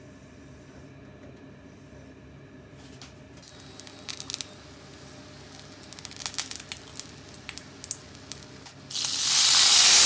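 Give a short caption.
Scattered kitchen knocks and clicks as gyoza are handled and set into a frying pan.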